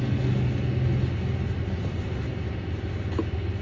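Steady low rumble under handling noise and soft rustling of a fabric dust bag as a roller skate is pulled out of it, with one light click near the end.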